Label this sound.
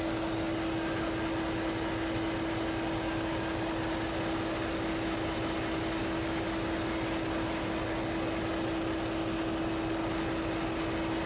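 diesel locomotive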